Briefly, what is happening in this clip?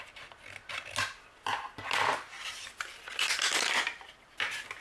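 Scissors cutting and clear plastic packaging crinkling as the wrapping is cut off a notebook.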